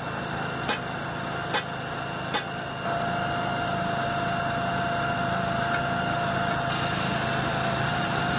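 Electric arc welding on a broken steel heating main pipe, a repair weld over the damaged section. A few sharp clicks come about a second apart, then from about three seconds in a steady hiss with a steady whine underneath.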